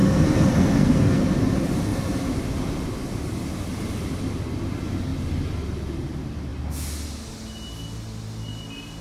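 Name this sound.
train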